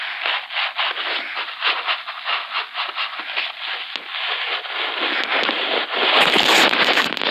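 Close-up crinkling and crackling of a small crumpled white sheet rubbed and squeezed between the fingers right at a headset microphone, a dense run of tiny crackles that grows louder for about a second near the end.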